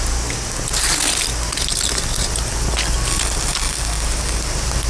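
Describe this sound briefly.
Sturgeon steaks sizzling on skewers over a charcoal grill, with the coals crackling now and then.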